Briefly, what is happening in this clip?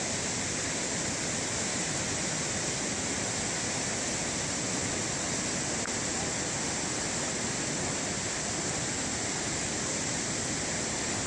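Fast-flowing river rapids and a wide waterfall rushing steadily and evenly.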